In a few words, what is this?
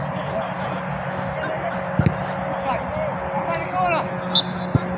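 shouting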